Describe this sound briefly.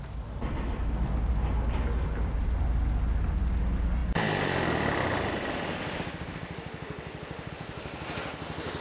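Motorcycle engines running and revving.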